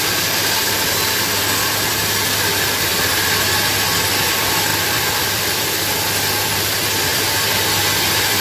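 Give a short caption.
Homemade band sawmill running steadily, its blade sawing lengthwise through a large log, with a constant hum from the drive.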